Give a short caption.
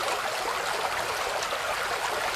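Steady rush of running water, like a stream.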